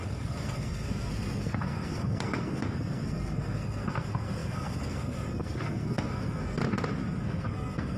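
Aerial fireworks shells bursting in quick succession: a continuous rumble of booms with sharp cracks every second or so throughout.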